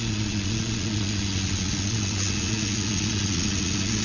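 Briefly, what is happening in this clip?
Diesel engine of a Lindner transporter running steadily as it drives across the grass with a slurry tanker on its back, getting gradually louder as it approaches.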